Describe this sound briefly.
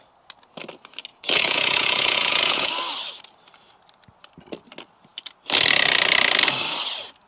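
Cordless impact wrench hammering lug nuts off a wheel.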